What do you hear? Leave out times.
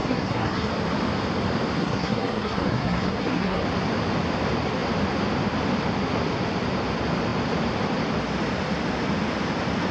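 River in spring flood pouring over falls and dam sluices: a steady, unbroken rush of whitewater.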